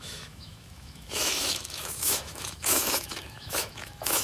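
Mouth sounds of eating shredded green papaya salad: chewing and slurping in strands, heard as a run of short, irregular noisy bursts starting just over a second in.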